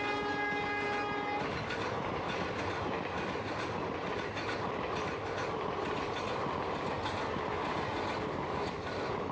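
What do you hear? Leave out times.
EMD WDP4 diesel locomotive sounding its multi-note horn in a tune.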